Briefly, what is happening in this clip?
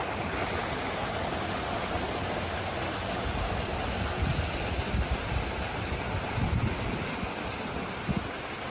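Water from a garden fountain splashing and trickling steadily into a pond.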